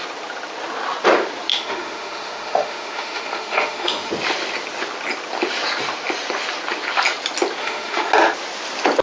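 Wooden chopsticks clicking and tapping against a ceramic bowl while eating, a scatter of light clicks with a few sharper ones; the sound cuts off abruptly near the end.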